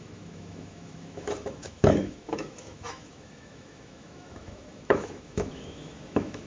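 A few short, sharp knocks and taps as a knife cuts down through a lump of flour-tortilla dough and strikes the tabletop. There is a loud knock about one and a half seconds in, and three more spaced taps later on.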